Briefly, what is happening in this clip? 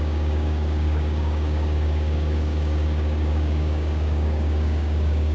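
Single-engine light airplane's piston engine and propeller running steadily in flight, heard from inside the cabin as a constant low drone.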